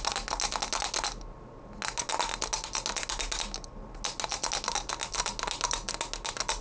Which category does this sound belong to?
Sound effects > Objects / House appliances